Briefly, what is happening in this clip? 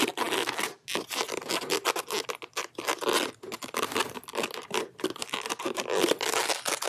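Latex twisting balloons being twisted and rubbed against each other by hand, giving a continuous, irregular rubbing and squeaking with crackles.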